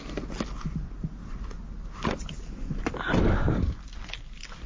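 Footsteps on gravel and handling of gear: scattered clicks and knocks, with one loud thump about three and a half seconds in.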